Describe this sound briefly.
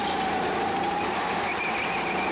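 Go-kart engine heard from the driver's seat, its pitch repeatedly rising and falling as the kart speeds up out of corners and slows into them.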